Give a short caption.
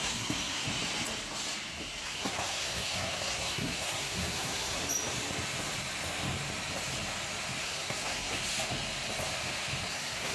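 Automated cooling-plate sorting machinery running: a steady hiss of compressed air from its pneumatic grippers and vacuum nozzles, with scattered light clicks of the moving parts.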